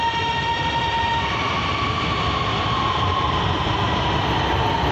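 Lahore Orange Line electric metro train running alongside the platform: a steady rumble with the whine of its electric drive. The whine is a held tone that starts gliding in pitch about one and a half seconds in, as the train changes speed.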